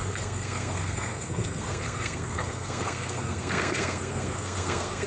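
Steady low drone of a motorboat engine, with a faint steady high whine and a few light ticks over it.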